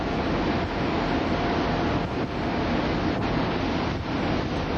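Steady wind blowing across the camcorder microphone on a ship's deck at sea, with the rush of the sea under it.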